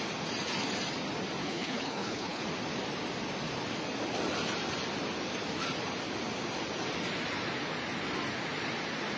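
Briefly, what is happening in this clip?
Flash-flood water rushing in a loud, steady, unbroken torrent.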